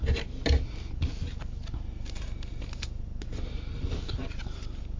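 Panini Hoops trading cards handled and shuffled through by hand: light slides and small taps of card stock, with one sharper tap about two-thirds of a second in.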